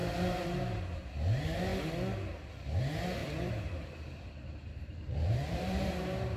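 A motor vehicle engine revving up and down repeatedly, its pitch rising and falling about four times.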